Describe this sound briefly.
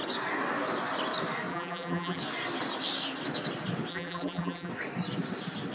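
Several small birds chirping and twittering in many short, high calls over a steady outdoor background hiss.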